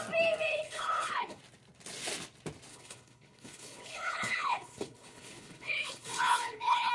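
Gift wrapping paper tearing and crinkling as a present is unwrapped, with a young child's high-pitched voice making wordless sounds three times.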